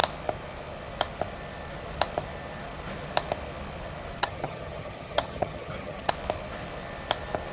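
Computer mouse button clicking about once a second, nine times, each a quick press-and-release pair of clicks, as an on-screen push button is clicked over and over to clock data into a simulated shift register.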